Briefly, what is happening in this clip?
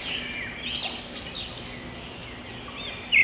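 Small birds chirping.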